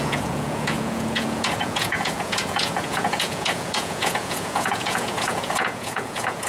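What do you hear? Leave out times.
Socket ratchet on an extension bar clicking in quick, uneven runs as a clutch mounting bolt is turned up into place.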